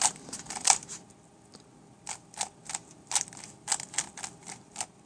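3x3 speedcube being turned quickly by hand, its plastic layers clicking as they snap through each turn of an F2L sequence. A few clicks come first, then a short pause, then a quicker run of clicks.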